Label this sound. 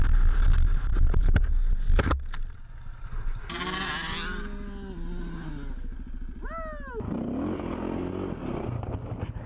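dirt bike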